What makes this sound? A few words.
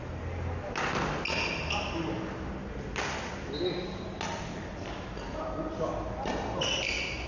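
badminton racket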